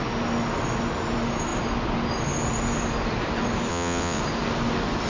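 Steady hum and rumble on a Shinkansen station platform, with a constant low tone and faint high-pitched whines that come and go.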